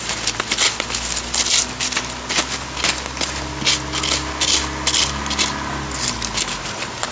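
Wood embers crackling, with many small irregular clicks and pops, over a faint low hum that stops about six and a half seconds in.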